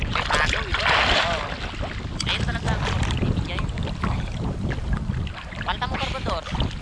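Sea water splashing and sloshing against a camera held at the surface while a person wades chest-deep, with many small splashes and a steady rumble of wind on the microphone.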